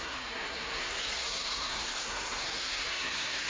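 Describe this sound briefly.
Norfolk Southern double-stack container train rolling past at a distance: a steady rumble of wheels on rail.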